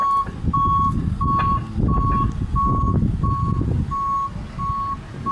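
Manitou telehandler's reversing alarm beeping steadily, about one and a half beeps a second, over engine rumble and a few knocks.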